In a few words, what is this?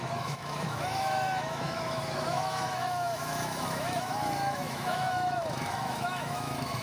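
police siren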